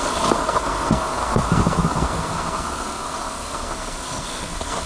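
Light clicks and taps of a small gauge's glass lens and case being handled, three sharp ones within the first two seconds, over a steady faint hiss.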